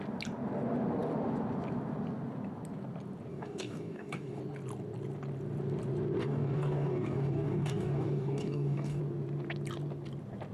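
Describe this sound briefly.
Close-miked chewing and biting of a crisp fried patty and leftover fried rice.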